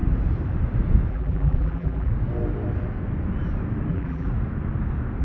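Steady low outdoor rumble of background noise with no single clear source, its loudness wavering slightly. A faint short hum comes about two and a half seconds in.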